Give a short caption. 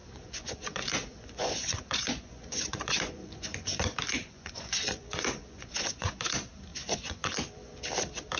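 Tarot cards being flipped through one at a time by hand.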